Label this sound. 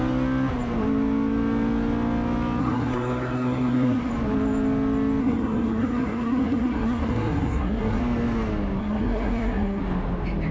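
car engine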